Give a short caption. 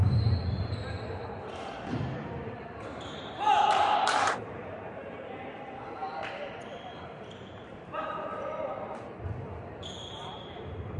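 Badminton singles rally on a wooden indoor court: racket strikes on the shuttlecock, shoe squeaks and footfalls in a large hall.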